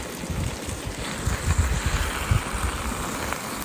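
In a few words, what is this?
frying food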